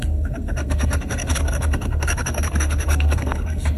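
Small metal scratcher scraping the coating off a lottery scratch-off ticket: a quick run of short, dry scratches.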